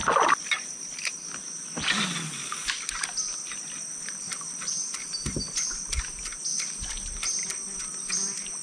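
Insects trilling in a faint, high, steady drone with rapid even pulses. A short rush of noise comes about one and a half seconds in, and a few soft knocks follow.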